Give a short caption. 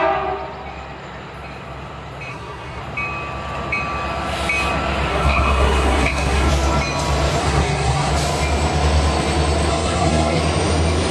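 Canadian National diesel freight train passing.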